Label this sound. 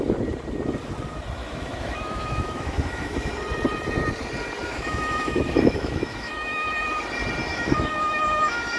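fire engine siren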